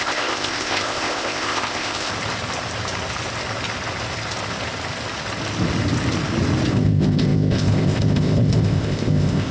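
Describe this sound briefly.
Steady rain from a severe thunderstorm, with scattered drops ticking.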